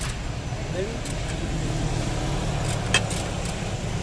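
A steady low engine hum with a few sharp metal clicks of a wrench on a throttle-body bolt, a pair of them a little after three seconds in.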